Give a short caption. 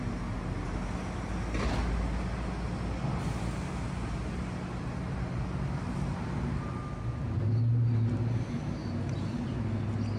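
Steady rumble of downtown street traffic.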